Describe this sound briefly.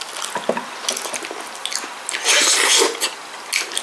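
Close-up chewing, lip-smacking and tearing of a roasted whole chicken eaten by hand: irregular short smacks and clicks.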